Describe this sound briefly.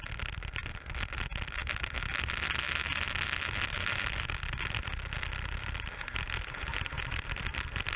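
Racing kart engine running hard at speed on track, heard from the onboard camera, with a constant low rumble underneath.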